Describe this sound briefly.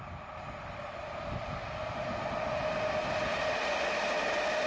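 Newag 6Dg diesel shunting locomotive running light past.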